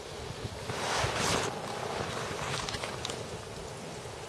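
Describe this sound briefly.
Wind rushing steadily through bare trees and over the microphone.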